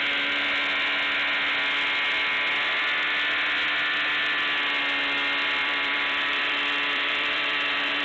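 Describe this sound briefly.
A 1995 Kawasaki sport bike's engine is held at high, steady revs during a burnout, with the rear tire spinning and smoking on the asphalt; the whole is very loud.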